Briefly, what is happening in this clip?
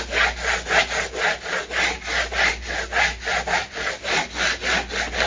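Orange plastic squeegee rubbed briskly back and forth over a vinyl wall-decal sheet on a wooden table, pressing the covering sheet down onto the cut lettering.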